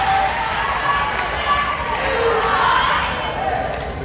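Players and spectators calling out and chattering in an echoing school gym between volleyball rallies. The voices overlap and no words stand out.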